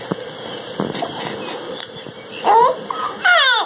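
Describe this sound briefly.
Young infant cooing.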